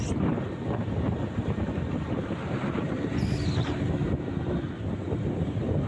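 Motorcycle running while being ridden along a road, its engine noise mixed with the steady rush of air past the microphone.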